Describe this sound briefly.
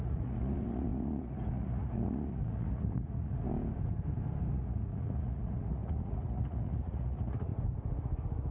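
Motorcycle engine running on the move under heavy wind rumble on the microphone.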